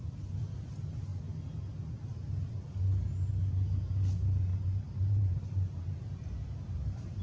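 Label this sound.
rumble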